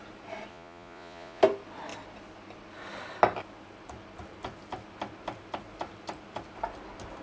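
Metal fork pricking the skin of boiled pork belly, a steady run of sharp ticks about three to four a second as the tines stab through to the board, the skin being pierced so it crisps when fried. Before that, two louder single knocks.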